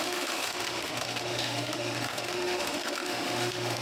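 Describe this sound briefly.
Vertical hydraulic log splitter at work.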